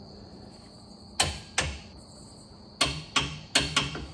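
A series of sharp knocks as he works at the truck's rear hitch: two about one and a half seconds in, then four in quick succession about three seconds in. Crickets chirp steadily behind them.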